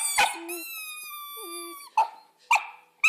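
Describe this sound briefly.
An English Setter puppy giving a string of short, sharp, high yips and barks.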